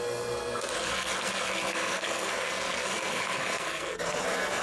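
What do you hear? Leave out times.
Electric hand mixer running on high speed, its wire beaters whipping egg whites in a glass bowl toward stiff peaks for meringue.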